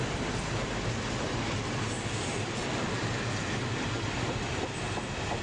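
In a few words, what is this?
freight train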